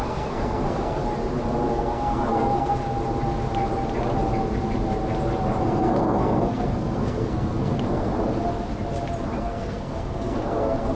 Heron Island, Reading, UK - Walking to Caversham Weir
A short walk from the bridge over the brook at Heron Island (location marked on the map) to Caversham Weir (spaced pair of Sennheiser 8020s with SD MixPre6).